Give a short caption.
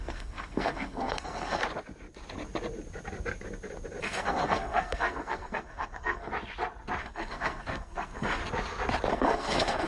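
Saint Bernard puppy panting with quick, rhythmic breaths, with a few sharp knocks among them.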